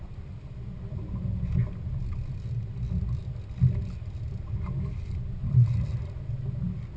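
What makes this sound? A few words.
boat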